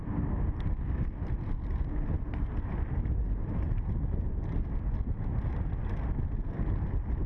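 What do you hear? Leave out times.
Wind buffeting and rumble on a chest-mounted GoPro during a bicycle ride, loud and steady.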